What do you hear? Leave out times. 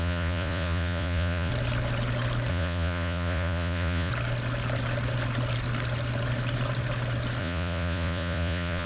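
Steady, faint rush of moving pond water heard underwater, with a steady low hum beneath it.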